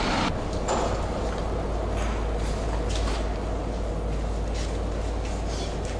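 Church interior ambience: a steady low hum under faint, hollow room noise, with a knock about a second in and a few faint scattered clicks.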